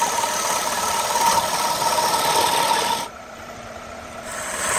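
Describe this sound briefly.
A hand-held turning tool cutting a spinning wooden bowl blank on a lathe.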